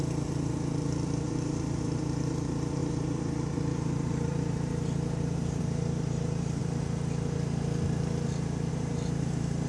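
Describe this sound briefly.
Mother cat purring in a steady low rumble while nursing her kittens, close to the microphone.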